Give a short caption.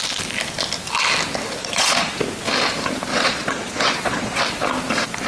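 Crisp, bread-crumb-coated fried chocolate donut being bitten and chewed.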